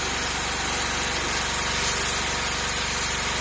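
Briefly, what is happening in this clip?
Small diesel engine of a pressure washer running steadily, with the hiss of the high-pressure water spray.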